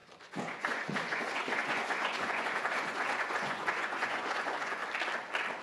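Audience applause, building about half a second in and fading away near the end.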